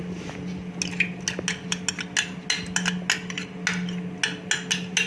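A metal spoon clinking against the rim of a blender jar again and again, about three times a second, as mayonnaise is scooped in and knocked off the spoon. A steady low hum runs underneath.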